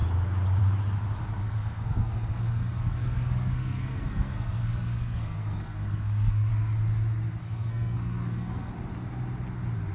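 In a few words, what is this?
engine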